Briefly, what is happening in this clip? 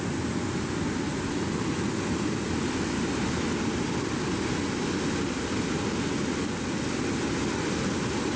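Water spilling over a concrete river weir at a set of sluices.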